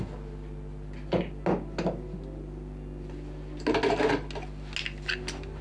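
Metal hand tools clinking and knocking on a wooden workbench, with handling of a cast-iron bench vise as a wooden carving is clamped. There are a few sharp knocks early, a quick cluster of clatter a little past the middle, then a few more clicks, all over a steady low hum.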